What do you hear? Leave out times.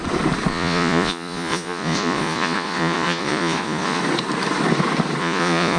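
Mountain bike rolling over a dirt forest trail.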